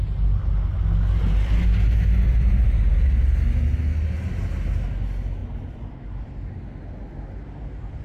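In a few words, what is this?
traffic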